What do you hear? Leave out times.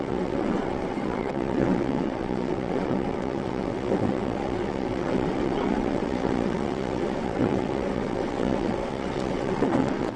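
Steady running noise of a Shinano Railway electric train, heard from inside the carriage as it travels at speed: wheels rumbling on the rails under a steady hum.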